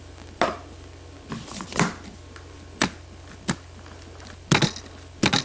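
Sharp clicks and taps of hard plastic on a tabletop, about seven spaced irregularly, as sport-stacking cups and their timer are handled. A steady low hum runs underneath.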